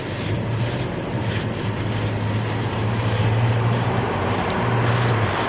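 Street traffic noise, with a low engine hum that swells and drops away, and a short click just after the start.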